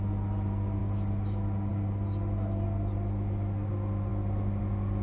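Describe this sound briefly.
Inside a Z 20500 electric multiple unit at speed: a steady electrical hum and several whining traction tones that drift slightly in pitch, over the rumble of wheels on rail.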